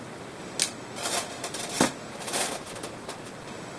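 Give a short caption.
A foil-covered pan being handled and turned on a wooden surface: a handful of short crinkles of aluminium foil and light knocks at uneven intervals.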